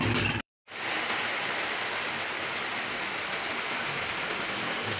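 Steady heavy rain falling, coming in abruptly after a brief cut to silence.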